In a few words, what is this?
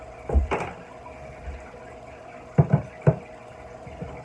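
aquarium filter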